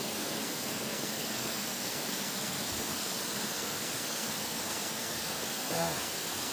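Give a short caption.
Steady rush of flowing, cascading water from the hot-spring stream, close to the microphone.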